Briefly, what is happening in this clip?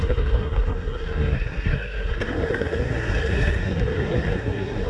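Electric skateboard rolling at speed: wind buffeting the microphone and wheels rumbling on pavement, with the motor's thin whine slowly rising and falling in pitch as the board speeds up and slows down.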